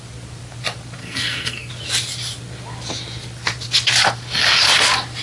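Sheets of drawing paper rustling as they are handled and swapped, in a few irregular bursts with sharp clicks, loudest about four to five seconds in.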